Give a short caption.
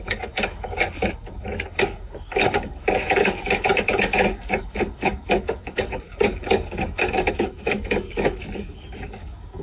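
Lawn mower handle fastener being tightened by hand.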